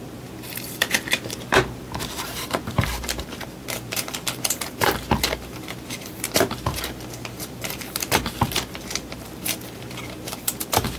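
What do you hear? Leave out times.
Trading cards being handled and sorted.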